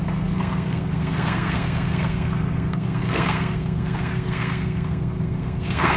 Embouchure du Sierroz, Aix-les-Bains, France - Vagues
Sur les berges du lac dans les rochers, vagues et passages de bateaux sur le lac du Bourget.